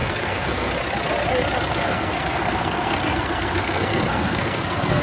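Engines of vintage Massey Ferguson tractors running steadily as the tractors drive slowly past one after another, the nearest one close by.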